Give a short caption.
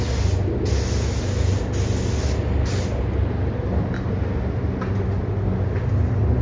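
Compressed-air spray gun hissing as glass coating is sprayed onto a car roof.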